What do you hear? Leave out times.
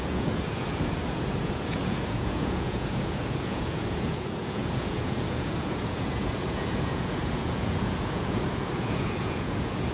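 Steady low rumble of a long escalator running downward, heard while riding it, with a crackly rustling texture over it.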